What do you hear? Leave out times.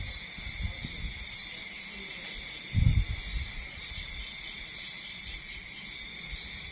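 Night insects trilling steadily in a continuous high drone.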